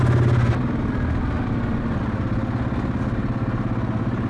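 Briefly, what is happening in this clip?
ATV engine running as the four-wheeler rides along a dirt trail, its pitch wavering up and down with the throttle.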